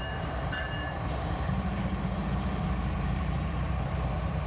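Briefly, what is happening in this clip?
A double-stack intermodal freight train rumbling past.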